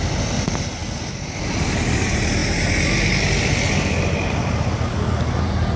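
Steady rumble of cars moving on the road, with a hiss that swells and fades about two and a half seconds in.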